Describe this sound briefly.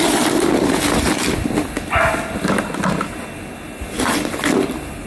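Vegetables for mixed pickles (peppers, gherkins, carrots, small melons) being packed by hand into a large jar: irregular knocks, clunks and rustles as pieces are dropped in and pressed down.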